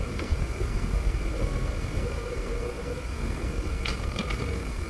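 Steady low rumble with a faint steady hum, then a quick cluster of three or four small sharp clicks about four seconds in: a screwdriver and a plastic plug being handled while a cord is wired.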